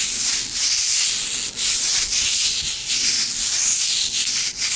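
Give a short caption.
Crinkly plastic packaging rubbed and crumpled between fingers right against a microphone: a dense, continuous run of sharp crackles over a high hiss.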